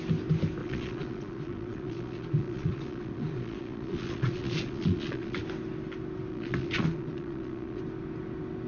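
A corgi and a cat play-fighting on a wooden floor: scattered scuffles and thumps of paws and bodies, with a sharp knock about five seconds in and another burst of scuffling around seven seconds. It dies down near the end.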